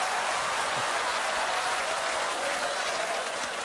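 Studio audience applauding, a dense steady clapping with crowd voices mixed in, easing off slightly toward the end.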